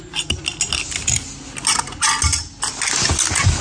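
Small toy cars being handled and pushed across carpet, giving scattered light clicks and taps, with a few soft knocks in the second half.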